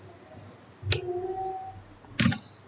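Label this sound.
click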